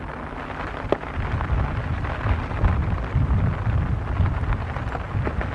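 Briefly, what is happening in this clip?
Distant steam locomotive working hard: a steady rumble and hiss of exhaust with faint clicks, in the rain.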